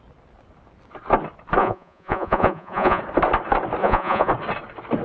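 Irregular clattering and knocking as things are moved about inside a refrigerator: a quick, uneven run of strikes starting about a second in.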